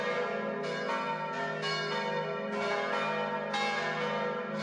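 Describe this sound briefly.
Five swinging church bells of the Dom Tower in full peal: Agnes minor, Kruisklok, Benignus, Adrianus and Jezus Maria Johannes.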